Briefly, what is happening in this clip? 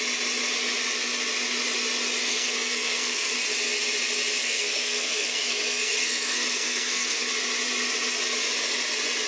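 Electric countertop blender running steadily at speed, grinding tomatoes, garlic, onion and water into a purée.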